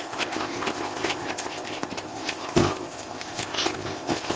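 Dry white cake mix pouring from its cardboard box into a plastic-lined slow cooker: a dense run of soft rustles and crackles, with one louder thump a little under three seconds in.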